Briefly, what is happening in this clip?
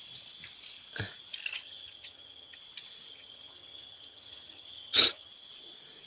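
Steady, high-pitched insect chorus with a pulsing beat, running on without a break. A few scattered knocks cut through it.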